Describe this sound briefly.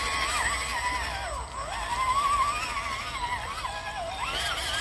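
Electric motor and gear drive of an RC crawler whining, the pitch rising and falling with the throttle and breaking off briefly several times.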